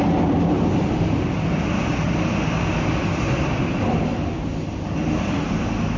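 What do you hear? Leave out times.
Heavy diesel engine of the vehicle moving the lowbed trailer, running loud and steady under load.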